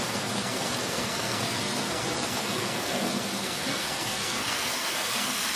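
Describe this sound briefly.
Soybean grits milling machine running with a steady, loud mechanical noise.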